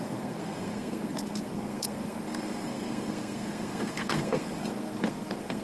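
Several short, sharp clicks and knocks of fire gear being handled and fastened, over a steady low hum.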